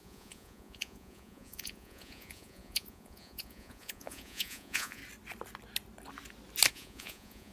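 A baby eating black beans by hand: scattered soft clicks and wet mouth smacks from chewing, with fingers patting a paper plate, the loudest click a little before the end.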